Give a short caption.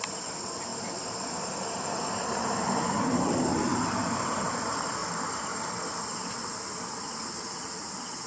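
A steady, high-pitched chorus of insects such as crickets or cicadas.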